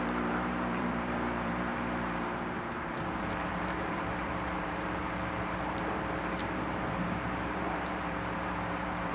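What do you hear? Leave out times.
Steady low mechanical hum made of several steady tones over an even hiss.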